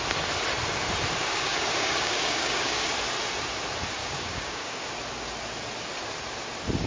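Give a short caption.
Steady rushing noise of a storm in the trees.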